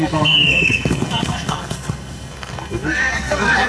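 A short, slightly falling whistle blast about half a second in, among people's voices on a football pitch, with a few short knocks early on.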